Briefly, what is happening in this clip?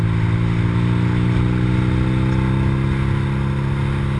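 BMW R80RT's air-cooled flat-twin boxer engine running at a steady road speed.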